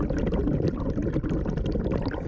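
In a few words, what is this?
water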